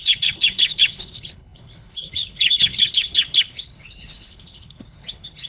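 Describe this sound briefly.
Bar-winged prinia (ciblek) singing.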